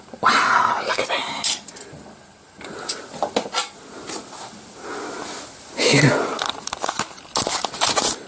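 Handling noise from a hatchet-smashed Blu-ray player: rustling and rattling of its broken plastic and metal casing as it is moved by hand. Near the end comes a quick run of sharp clicks and knocks.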